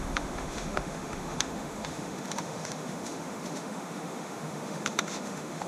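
Scattered light clicks and taps from handling a drone's remote controller and the phone clipped to it while the app is being started.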